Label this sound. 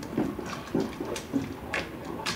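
stirring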